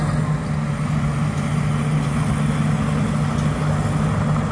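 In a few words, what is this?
combine harvester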